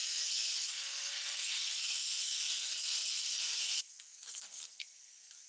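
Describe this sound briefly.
A quick run of sharp clicks.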